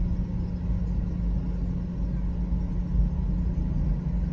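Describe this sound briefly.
Car stopped in traffic and idling, heard from inside the cabin: a steady low hum.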